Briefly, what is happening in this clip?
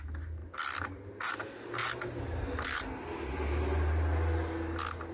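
Ratchet handle on an extension clicking as it tightens a 13mm battery-bracket bolt.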